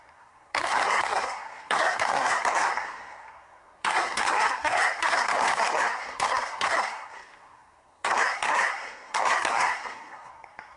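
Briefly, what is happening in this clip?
Pistol shots fired in rapid strings during a timed USPSA stage.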